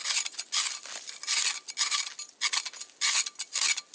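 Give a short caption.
A metal blade scraping and jabbing at packed snow around a buried board, a rapid run of scratchy strokes and clicks.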